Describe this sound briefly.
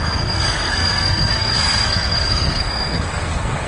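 Vintage M131.1 railcar approaching along the track, its engine and running gear rumbling and growing louder.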